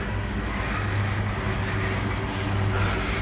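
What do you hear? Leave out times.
Loaded coal hopper cars of a freight train rolling past at close range, a steady rumble of steel wheels on rail.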